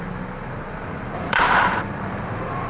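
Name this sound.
baseball bat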